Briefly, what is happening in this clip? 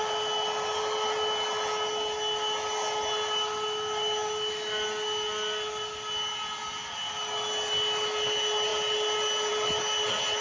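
A 12-volt handheld car vacuum cleaner running steadily: a constant motor whine over the rush of suction as its brush nozzle works the seams of a leather seat cover.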